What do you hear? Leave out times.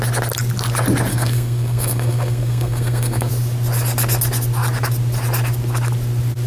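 Felt-tip marker scribbling on paper, colouring in with a run of quick, faint, scratchy back-and-forth strokes.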